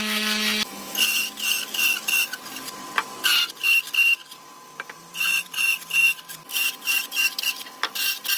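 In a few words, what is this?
bandsaw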